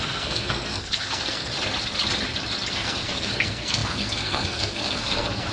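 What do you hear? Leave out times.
Water running hard from a tap into a bathtub, filling it with a steady rush.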